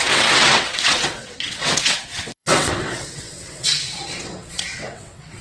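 Clear plastic wrapping rustling and crinkling as it is pulled off a freshly unpacked vacuum-packed spring-bed mattress, loudest in the first second or so, broken off briefly about halfway, then fainter.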